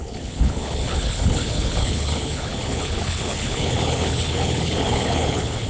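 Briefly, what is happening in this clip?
Wind gusting across the microphone as fog blows through.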